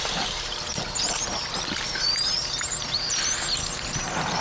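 Small birds chirping over and over in high, wavering notes, with faint small clicks of puppies lapping water from a cupped hand.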